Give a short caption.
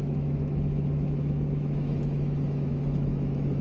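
Steady drone of a car driving on a wet, slushy snow-covered road, heard from inside the cabin.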